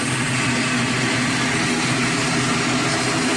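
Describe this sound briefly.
ATR 72 twin turboprop engines and propellers running with a steady drone made of several even tones.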